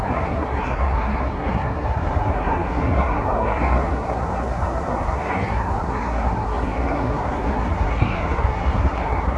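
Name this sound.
bird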